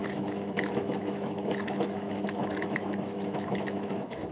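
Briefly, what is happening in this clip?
Indesit IWC6165 washing machine turning its drum during the rinse: the drum motor gives a steady hum while the wet laundry tumbles and splashes in the water with many small clacks.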